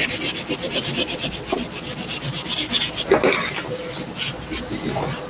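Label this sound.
rubbing on paper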